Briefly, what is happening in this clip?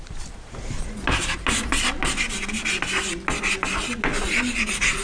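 Chalk writing on a chalkboard.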